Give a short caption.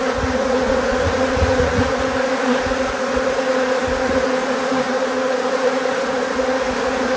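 Many honeybees buzzing in a steady hum around a hive entrance, stirred up after being shaken off the frames onto the front of the hive.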